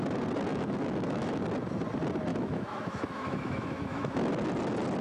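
A car driving at highway speed: steady road and wind noise, with wind rushing over the microphone.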